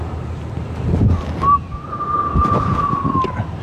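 A single long whistled note, held steady for about two seconds and dipping slightly at the end, after a soft thump about a second in.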